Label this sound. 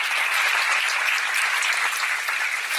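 applause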